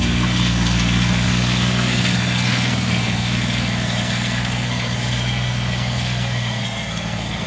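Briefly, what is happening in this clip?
Polaris Ranger diesel UTV on rubber tracks driving through snow, its engine running with the revs shifting up and down.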